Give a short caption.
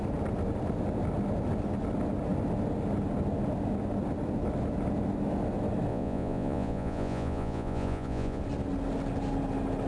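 Detroit Diesel 8V71 two-stroke V8 of a 1972 Flxible New Look bus running under way, heard inside the cab with steady road and body noise.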